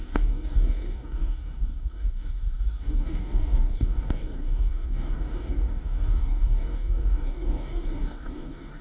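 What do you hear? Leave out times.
Wind rumbling on a ski-mounted or body-worn camera's microphone while skiing down a groomed run, over the scrape of skis on packed snow.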